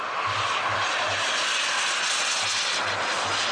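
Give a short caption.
Behotec JB-180 model jet turbine of a 1:7.5 scale Panavia Tornado RC jet running as the jet rolls down the runway and lifts off.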